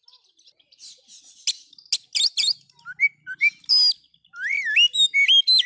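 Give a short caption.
Oriental magpie-robin (kacer) singing.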